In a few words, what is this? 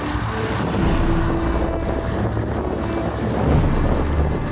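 aircraft engine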